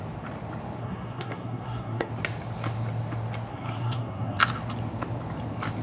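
Close-up chewing of a mouthful of food, with scattered soft crunches and clicks and one sharper click about four and a half seconds in, over a steady low hum.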